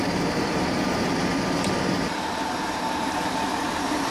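MCI J4500 motor coach's diesel engine idling with a steady low rumble. A little past two seconds in the rumble falls away, leaving a steady high hum.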